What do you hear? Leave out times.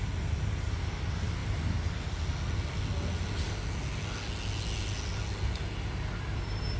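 Steady low rumble of city road traffic.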